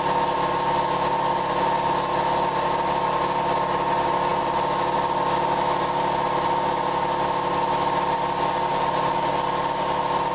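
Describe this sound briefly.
An air compressor runs with a steady hum while an air-fed spray gun hisses, spraying primer. The sound holds even throughout, with no change in pitch or level.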